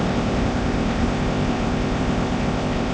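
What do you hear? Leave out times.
Steady background hum and hiss.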